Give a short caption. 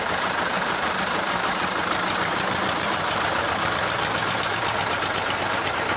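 Vintage farm tractor engines running and idling.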